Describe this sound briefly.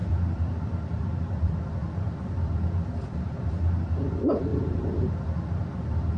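A steady low hum.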